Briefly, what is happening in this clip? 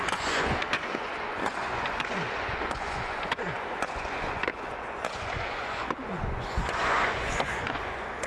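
Ice skate blades scraping and carving across rink ice, with a hockey puck clacking sharply off stick blades again and again as it is passed back and forth.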